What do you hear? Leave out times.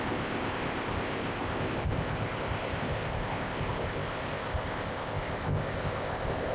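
Pacific Ocean surf washing in over a flat sandy beach: a steady, even rush of breaking waves.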